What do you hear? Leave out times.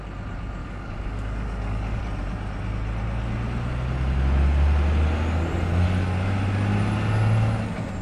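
A 12-valve Cummins 5.9 inline-six turbo diesel accelerating through the gears.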